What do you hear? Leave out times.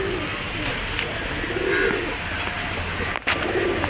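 Domestic pigeons cooing: three low, drawn-out coos.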